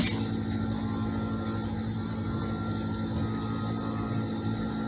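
Electric sewing machine running steadily as it stitches in an invisible zip, a continuous motor hum with a brief louder burst at the very start.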